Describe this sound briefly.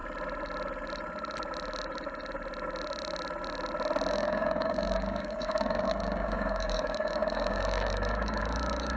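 Honda ATC70 three-wheeler's small single-cylinder four-stroke engine running while riding, its note rising and falling with the throttle.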